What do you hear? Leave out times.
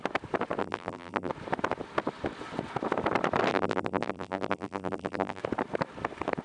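Road and wind noise inside a moving car.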